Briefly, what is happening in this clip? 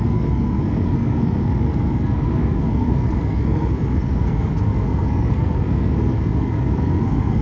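Steady cabin roar of a Boeing 737 MAX 8 on final approach, heard from a window seat beside its CFM LEAP-1B engine: engine and airflow noise with a faint steady tone running through it.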